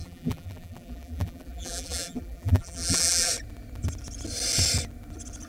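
Barn owl nestlings giving their hissing, snore-like begging calls: about four rasping bursts, each about half a second long, every second or so. Scattered light knocks come from the owls shifting on the nest-box floor.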